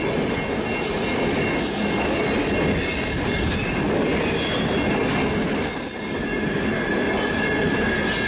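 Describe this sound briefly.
Freight train flatcars loaded with trash containers rolling past close by: a steady rumble of wheels on rail, with high-pitched flange squeal in several steady tones that fades in and out.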